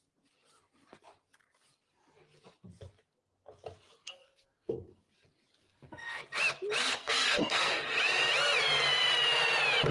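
Cordless drill driving a screw through a plywood cleat into an oak chair seat. A few short starts, then a steady motor whine for about three seconds that drops slightly in pitch as the screw goes in, and stops suddenly. Faint clicks and handling sounds come before it.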